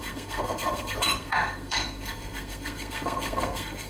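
Kitchen knife cutting sage leaves finely on a wooden chopping board: three sharp knocks of the blade on the board between about one and two seconds in, with softer cutting sounds around them.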